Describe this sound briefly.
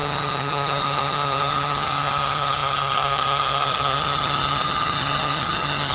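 Syma X8 quadcopter's four small electric motors and propellers in flight, heard from a camera mounted on the drone: a steady, high whine with a low hum beneath and a rush of air.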